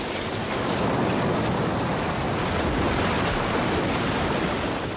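Whitewater rapids of the Colorado River rushing and churning around an inflatable raft: a loud, steady rush of water noise.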